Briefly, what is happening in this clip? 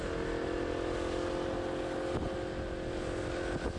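A scooter riding along a street at a steady speed: a constant rumble of wind and road noise.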